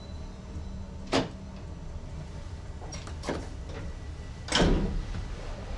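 NS ICM electric multiple unit running, a steady low rumble heard from the driver's cab, broken by a few sharp knocks about one, three and four and a half seconds in, the last the loudest.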